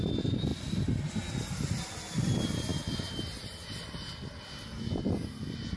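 Aero L-39 Albatros jet trainer flying past, its turbofan giving a high whine that sinks slowly in pitch as it goes by, over an uneven low rumble.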